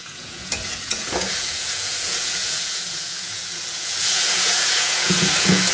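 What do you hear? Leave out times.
Spiced potatoes and masala paste sizzling in an aluminium kadai as they are fried down (kosha stage).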